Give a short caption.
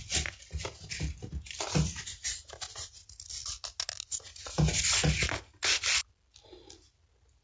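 Handling noise from a leather belt and its steel knife buckle.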